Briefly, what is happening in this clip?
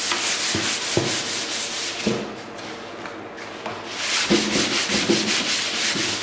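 Hand sanding a wooden desk top with a sheet of sandpaper: a rasping hiss of quick back-and-forth strokes, in several runs broken by short pauses.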